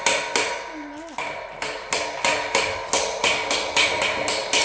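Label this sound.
hammer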